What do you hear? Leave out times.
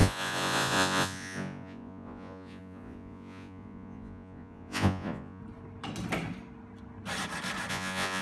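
Esab MIG welder laying spot welds on sheet steel.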